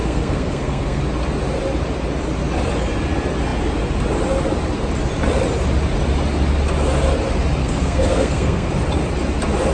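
Automatic wire cutting and stripping machine running: a steady mechanical drone with light clicks from its pneumatic cylinders every second or two.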